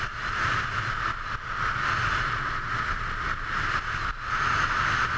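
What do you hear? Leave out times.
Skis running fast on a groomed piste: a steady scraping hiss of the ski edges on the snow, with wind rumbling on the action camera's microphone.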